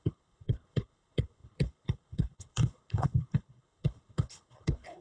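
Stylus tapping and clicking on a tablet screen during handwriting: a string of irregular short clicks.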